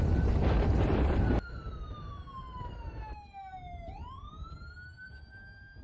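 A loud steady roar of aircraft noise cuts off suddenly about one and a half seconds in, leaving a siren wailing. The siren's pitch falls slowly, sweeps quickly back up about four seconds in, holds briefly, and then falls again.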